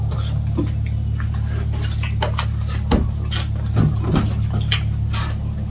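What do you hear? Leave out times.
Scattered light clicks and taps over a steady low hum.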